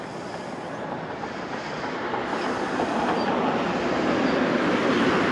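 A road vehicle approaching on a highway: engine and tyre noise grows steadily louder as it draws near.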